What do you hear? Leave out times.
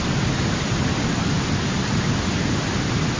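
River rapids rushing over rock: a steady, unbroken roar of white water.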